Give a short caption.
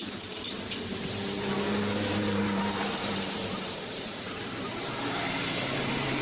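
A few sharp metal clicks as steel wire spokes are handled and seated in a motorbike wheel hub.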